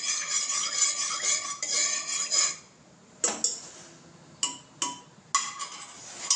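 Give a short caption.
Steel spoon scraping and clinking against the inside of a pressure cooker, stirring melted ghee. Sharp clinks come throughout.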